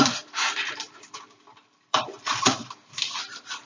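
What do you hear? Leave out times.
Auger juicer crushing pieces of mature coconut meat: irregular crunching and cracking over a faint steady motor hum.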